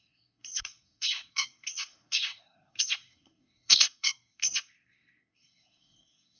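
Long-tailed shrike giving a run of about nine short, harsh, rasping calls in quick succession from about half a second in, ending about four and a half seconds in. Some of the calls carry a brief ringing note.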